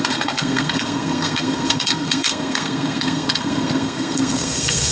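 Light metallic clicks and taps as steel bolts are moved and set down on a bench top, over a steady hum. About four and a half seconds in, the hiss of an aerosol spray can of WD-40 starts.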